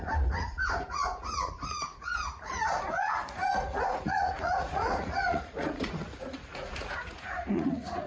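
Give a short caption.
Several young Australian Shepherd puppies whining, with many short, high calls bending in pitch and overlapping one another.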